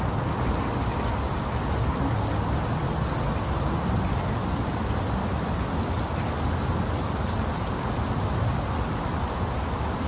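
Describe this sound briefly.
Heavy rain falling steadily on roofs and a wet road.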